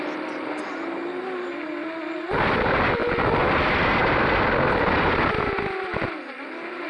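FPV drone's motors and propellers whining, heard from the camera on board, the pitch wavering up and down with the throttle. About two and a half seconds in, a loud rush of motor and wind noise takes over for some three seconds, then the wavering whine comes back.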